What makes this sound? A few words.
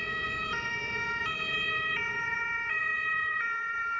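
siren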